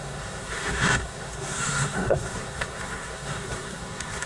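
Hands handling parts and brushing against wiring and the metal chassis, with light rustling and one sharp small click a little over two seconds in.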